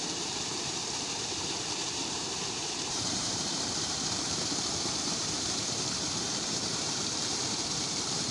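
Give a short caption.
Muddy runoff water pouring over a low earthen bank and splashing into a flooded channel below, a steady rushing.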